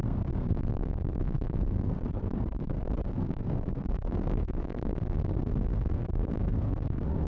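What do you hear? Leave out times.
Cars driving along a road, heard from a moving vehicle: steady road and wind noise with an engine running.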